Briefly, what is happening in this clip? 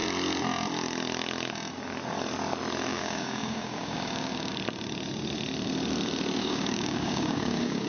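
Several racing go-kart engines buzzing as the karts lap the track, their pitch sliding up and down as they accelerate out of corners and pass by.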